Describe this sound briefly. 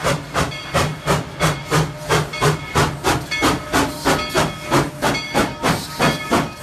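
Steam locomotive working out of the station, its exhaust chuffing in a rapid, even beat that grows louder as it draws near and passes.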